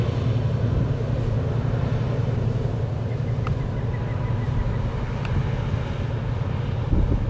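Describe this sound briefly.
Steady low rumble of a passing inland motor tanker's engine, with the hiss of its bow wave.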